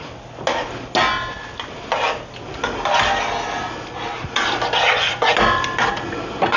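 Metal spoon stirring a wet chicken-and-chili mixture in a stainless steel pot. It scrapes and clinks against the pot's sides and bottom in repeated strokes, with short metallic rings.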